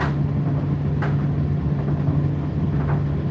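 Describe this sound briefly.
Indesit IDC8T3 condenser tumble dryer running mid-cycle: a steady low hum from the motor and fan.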